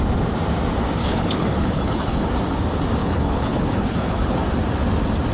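Steady rush of wind buffeting the microphone over sea surf washing among shoreline boulders, with a low rumble underneath.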